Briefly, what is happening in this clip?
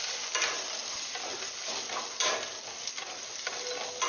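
Whole spices, nuts, onion and garlic sizzling in a little hot oil in a kadai as a steady hiss, being stirred and scraped with a wooden spatula, with many small clicks throughout. They are being lightly fried, not browned hard.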